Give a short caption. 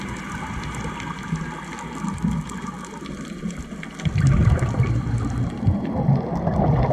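Underwater scuba sound: a rushing, bubbling noise of air exhaled through a diver's regulator.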